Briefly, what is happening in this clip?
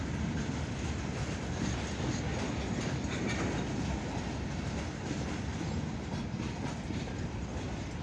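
Freight train of covered goods wagons rolling past.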